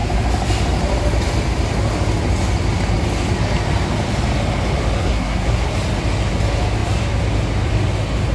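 Steady low mechanical rumble with a few faint scattered ticks.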